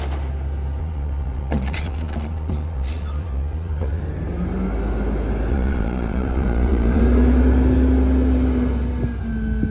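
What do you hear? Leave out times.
Heil rear-loader garbage truck with a compressed-natural-gas engine idling while recycling is tipped into the rear hopper.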